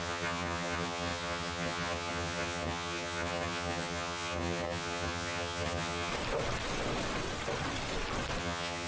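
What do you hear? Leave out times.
Steady rain falling, a continuous patter of drops with a fluttering, uneven loudness.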